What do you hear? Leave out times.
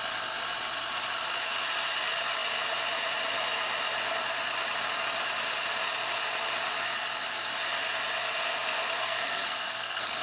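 JET combination belt-and-disc sander running.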